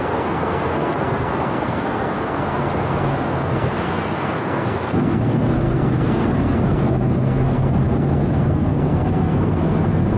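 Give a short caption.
Steady car engine and road rumble heard from inside the vehicle's cabin.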